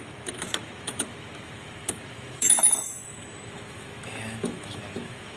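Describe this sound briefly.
Socket wrench loosening a car battery's terminal nut: scattered small metallic clicks and ticks.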